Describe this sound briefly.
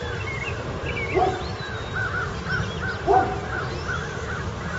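Wild birds calling outdoors: short high chirps and a quick trill.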